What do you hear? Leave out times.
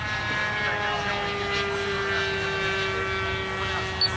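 NGH 9cc single-cylinder two-stroke gasoline engine of an RC model airplane running in flight, turning its 11x7 propeller.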